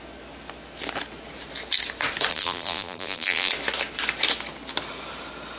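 Small plastic zip-lock bag crinkling and rustling as it is handled. The rustling is a run of sharp crackles that starts about a second in and lasts about four seconds.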